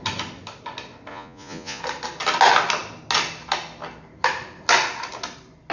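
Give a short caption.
Irregular clicks, knocks and clunks of a Riwall RECS 2040 electric chainsaw and a spanner being handled on a wooden workbench while the saw's sprocket cover is unbolted and lifted off.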